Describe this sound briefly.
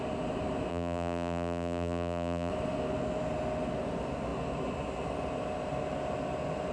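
Small Chinese CNC lathe running, its spindle turning an aluminium workpiece with a steady hum and a held whine.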